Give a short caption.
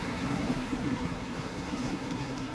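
An S-Bahn push-pull train of x-Wagen coaches with a DB Class 111 electric locomotive at the rear passes and pulls away.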